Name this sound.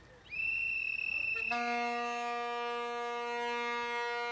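horn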